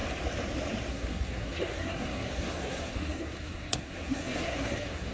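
Steady wash of small waves on a rocky shore, with a low wind rumble on the microphone and one short, sharp click about four seconds in.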